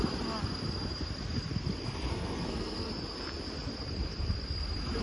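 Insects in the trees droning as a steady high-pitched tone, over a low, uneven rumble of wind on the microphone.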